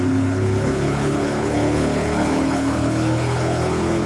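350 small-block Chevy V8 running hard at high rpm during a dyno pull, barking through open long-tube headers and loaded by the dynamometer and a belt-driven clutch cooling fan.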